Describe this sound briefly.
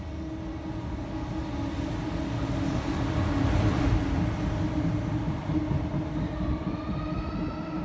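JR Freight EF210 electric locomotive hauling a container freight train through a station.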